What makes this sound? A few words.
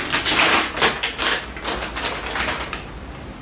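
packaging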